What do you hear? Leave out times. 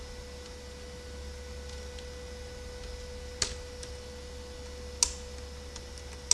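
Sparse computer keyboard keystrokes: a few faint ticks.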